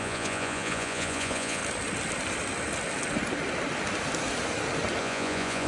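Muddy flash-flood torrent rushing through a gully: a steady, even rush of water.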